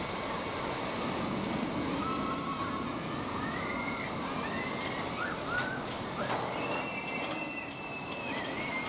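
Gerstlauer Euro-Fighter roller coaster car running around a spiral of steel track: a steady rumble of wheels on rail, with wavering high tones gliding up and down. Scattered clicks and clatter come in over the second half.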